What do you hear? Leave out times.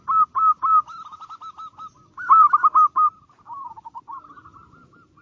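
Zebra doves (perkutut) calling.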